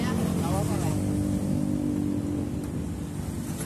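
A motor engine running close by with a steady low hum. It swells at the start and eases off through the second half.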